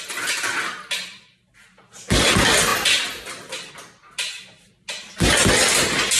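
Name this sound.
punching bag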